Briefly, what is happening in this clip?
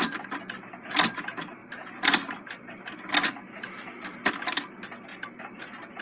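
Singer 66 lock-stitch sewing machine running slowly through thick fabric.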